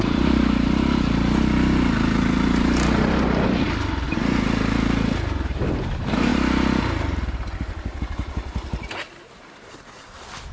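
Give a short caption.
Dirt bike engine running loud under way, its pitch rising and falling with throttle and gear changes.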